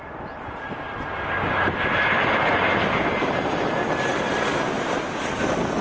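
Airbus A319's CFM56 turbofan engines on final approach with gear down, passing low overhead. The jet noise swells about two seconds in and then stays loud, with a thin steady high fan whine through it.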